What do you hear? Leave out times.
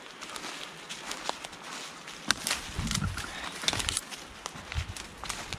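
Footsteps of a person and a dog crunching through dry fallen leaves and twigs, an irregular run of crackles and snaps.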